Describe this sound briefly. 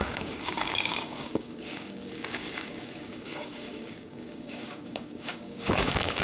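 Trail mix pieces dropping with small clicks into a clear plastic cup, with crinkling of plastic packaging.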